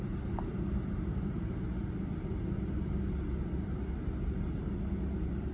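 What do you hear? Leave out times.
Steady low engine rumble with a constant droning hum.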